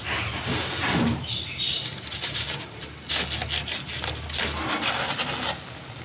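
Oil sizzling around onion-and-egg fritters in a nonstick pan, with sharp clicks and scrapes of a plastic spatula against the pan, the loudest click about four and a half seconds in.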